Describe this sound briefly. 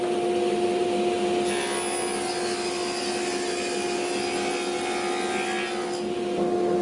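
A few light knocks as wooden strips are handled on a workbench.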